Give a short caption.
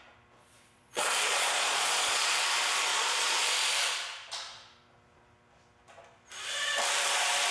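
Cordless impact driver driving 3-inch wood screws into 2x4 framing: one short burst.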